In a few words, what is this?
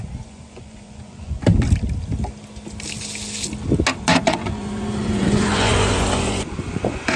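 vehicle engine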